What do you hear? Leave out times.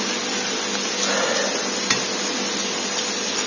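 A few light clicks of a metal fork touching a white ceramic plate of fritters, over a steady low background hiss and hum.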